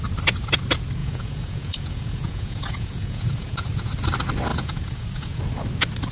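Small hand carving tools cutting into a walnut carving: scattered light clicks and scrapes as the blade bites the wood, with one sharp snap about two seconds in.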